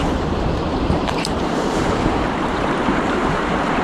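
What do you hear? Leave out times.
The River Tay running high after rain, its fast water rushing steadily.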